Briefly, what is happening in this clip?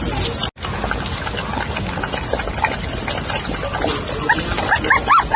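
Puppies whimpering.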